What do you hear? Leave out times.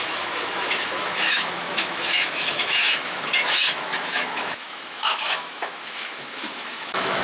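Metal utensils scraping and clinking in a wok of hot oil, with the oil sizzling as shallot bread deep-fries.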